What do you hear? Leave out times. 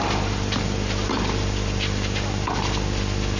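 Tennis rally on a clay court.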